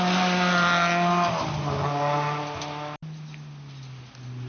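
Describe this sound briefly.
Two rally cars, one after the other, driven hard on a gravel stage: each engine note climbs as the car accelerates toward the camera, with a hiss of tyres and thrown gravel.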